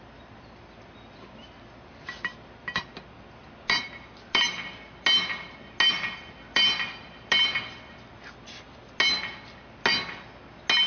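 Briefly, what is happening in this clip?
Hand hammer striking a hot claw-hammer head held in tongs on a steel plate used as an anvil, forging it out into a hatchet blade.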